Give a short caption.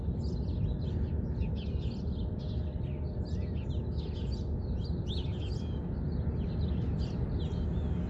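Small birds chirping in quick, overlapping calls throughout, over a steady low background rumble.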